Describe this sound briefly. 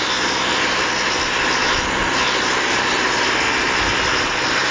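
Woodworking machine running steadily while its cutter works through a wooden board pushed by hand across the table.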